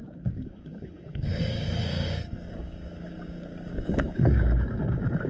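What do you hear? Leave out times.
Underwater sound of a scuba diver's breathing.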